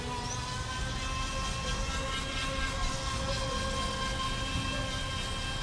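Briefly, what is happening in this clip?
Feilun FT009 RC speedboat's brushless electric motor whining steadily as the boat runs on the water.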